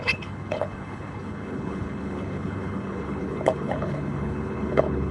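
Plastic toys clacking as a small dog drops a plastic toy shovel into a plastic sand bucket: a few sharp clacks, two of them near the end, over a low hum that grows steadily louder.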